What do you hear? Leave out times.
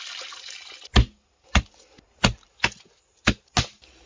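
A hand tool striking wood in sharp, irregular blows, with short stretches of scraping in between.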